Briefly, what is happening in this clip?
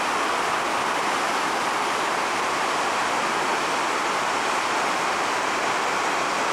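Shell Falls, a large mountain waterfall running high with spring snowmelt, rushing steadily down a rock gorge as an even roar of falling water.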